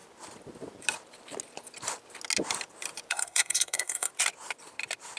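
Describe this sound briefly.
Quick, scattered clicks and rustles of hands handling the metal and plastic parts of a RAM laptop mount and its paper instruction sheets.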